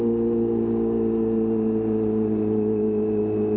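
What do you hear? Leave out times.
Kawasaki Ninja H2's supercharged inline-four engine heard from the rider's seat while riding slowly.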